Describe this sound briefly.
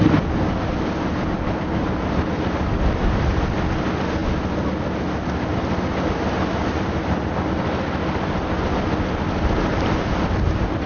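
Wind noise on the microphone and waves on open sea, with the low steady hum of a boat engine underneath.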